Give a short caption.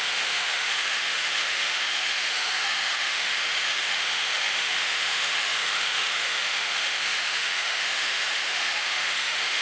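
Two Plarail toy trains, an E5 Hayabusa and an E6 Komachi, running together around plastic track, their small battery-driven motors and gears giving a steady high whirr with the rattle of plastic wheels on the rails.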